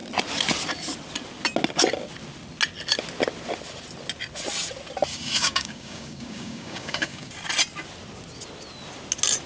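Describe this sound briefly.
Light metal clinks and clicks as the parts of a small camping stove and a metal mug are handled and fitted together.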